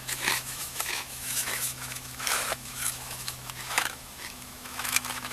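Close-up chewing and mouth sounds of someone eating: a string of irregular smacks and crunches every third to half second, over a steady low hum.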